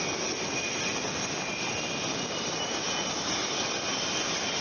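F/A-18 Hornet's twin General Electric F404 turbofan engines running at low taxi power: a steady rush with a thin, high, unchanging whine over it.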